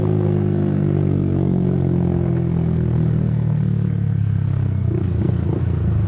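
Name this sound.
motorcycle engine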